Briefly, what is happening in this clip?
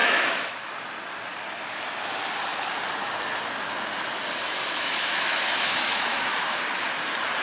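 A line of modern farm tractors, Massey Fergusons and a New Holland among them, driving past one after another, their diesel engines and big tyres swelling and fading with each pass.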